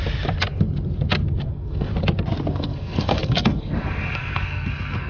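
Handheld marine VHF radio being tuned: a string of short clicks as it is handled and switched, then a burst of static about three and a half seconds in that lasts a second and a half, over a steady low rumble.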